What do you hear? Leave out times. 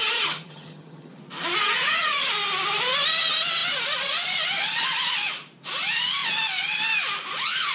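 Axial Capra 1.9 RC rock crawler's electric motor and geared drivetrain whining in spurts, the pitch rising and falling as the throttle changes, with short stops between runs.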